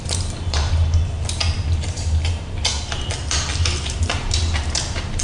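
Close-miked eating sounds: wet chewing and lip smacks, in irregular sharp clicks several times a second, over a steady low hum.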